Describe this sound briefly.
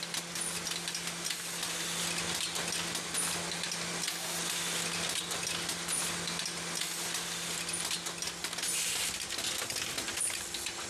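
Kern 515 EasyMailer mailing system running: rapid clattering and ticking of its paper transport, envelope transfer and sheet-folding mechanics over a steady motor hum.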